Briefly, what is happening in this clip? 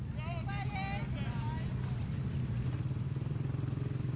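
Honda Rubicon ATV's single-cylinder engine running steadily close to the microphone, a loud low hum that holds the same pitch. A few short shouted voices break in over it.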